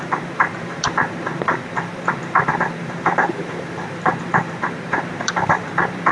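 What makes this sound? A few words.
computer mouse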